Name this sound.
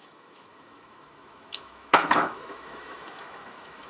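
metal parts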